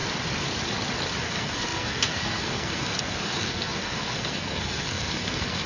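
Oil sizzling in a pot over a wood fire: a steady frying hiss with a few sharp pops.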